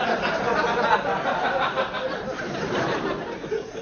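Theatre audience laughing, many voices overlapping, easing off slightly toward the end.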